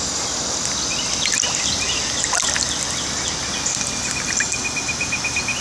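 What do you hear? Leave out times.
Fish breaking the water's surface to take floating food: short splashes and slurps at irregular gaps, about eight of them, over a low steady outdoor background.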